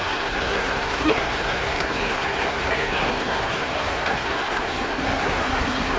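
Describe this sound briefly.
Shallow rocky stream running over stones, a steady rushing of water.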